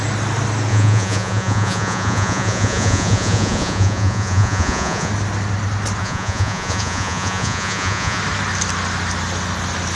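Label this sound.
motor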